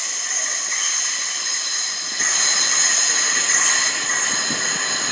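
Southeastern Class 395 train moving slowly on sharply curved track, its wheels squealing as several steady high-pitched tones over rumbling noise, louder from about two seconds in.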